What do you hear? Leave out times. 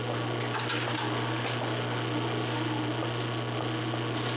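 A steady low electrical hum with hiss.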